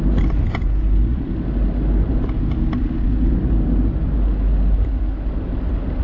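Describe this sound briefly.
Steady low rumble of a car driving at road speed, heard from inside the cabin: tyre and engine noise, with a few faint ticks here and there.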